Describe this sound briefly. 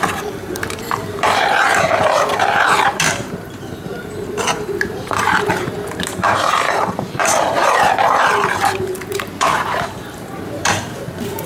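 A steel ladle stirring through a pan of thin rajma gravy, in repeated irregular swishing, scraping strokes over a steady low hum.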